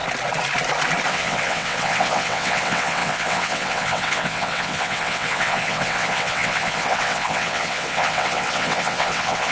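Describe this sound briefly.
A thin stream of water falling from a rock ledge into a shallow pool, splashing steadily.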